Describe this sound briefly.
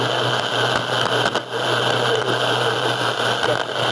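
AM/FM radio static and hiss while tuning between stations, over a steady low hum.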